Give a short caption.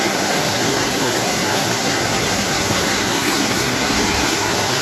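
Steady background hum and hiss of machinery, even throughout, with a couple of faint steady tones running under it.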